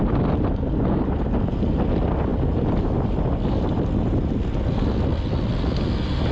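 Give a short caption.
Wind buffeting the microphone of a handlebar-mounted camera on a road bike moving at about 30 km/h, a steady loud rumble of rushing air.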